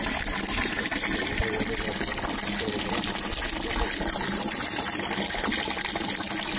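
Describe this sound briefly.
Water gushing from a hose into a partly filled metal water trough: a steady splashing pour.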